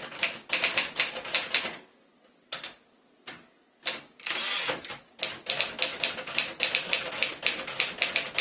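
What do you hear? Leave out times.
1939 Royal Aristocrat portable typewriter being typed on at a brisk pace: a fast, uneven run of sharp key and typebar strikes.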